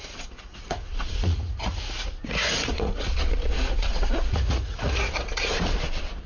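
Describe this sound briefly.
Corrugated cardboard shipping case being opened by hand.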